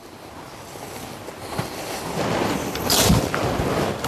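Hedge slasher chopping into a hornbeam hedge: leaves and shoots rustle, growing louder, then one sharp swishing chop as the blade cuts through the shoots about three seconds in.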